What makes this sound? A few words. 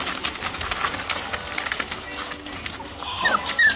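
puppy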